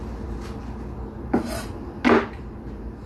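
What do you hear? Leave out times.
Cleaver chopping cabbage on a bamboo cutting board: single sharp knocks at irregular intervals.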